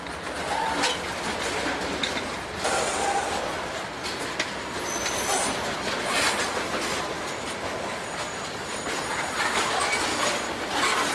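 Freight tank cars rolling past close by, with a steady clatter of steel wheels on rail and scattered knocks over the rail joints. Thin, high wheel squeals come in around the middle and again near the end.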